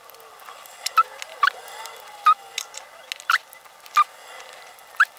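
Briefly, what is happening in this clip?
About a dozen small, sharp metal clicks and taps from tweezers and lock pins being set into the pin chambers of a brass lock cylinder during repinning.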